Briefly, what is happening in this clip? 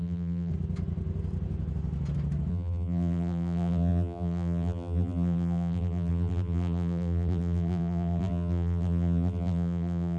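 Polaris RZR Turbo side-by-side's engine heard from inside the cab as it is driven over a rocky trail. The engine pitch rises and falls repeatedly as the throttle is worked on and off.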